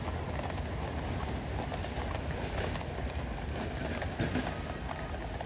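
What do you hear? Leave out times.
Many horses' hooves clip-clopping in a steady, dense stream of overlapping hoofbeats, over a steady low rumble.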